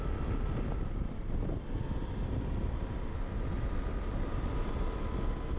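Riding noise on a Suzuki V-Strom 800 DE: loud, steady wind rush on the microphone with the bike's parallel-twin engine running underneath. A faint whine drops in pitch about two seconds in.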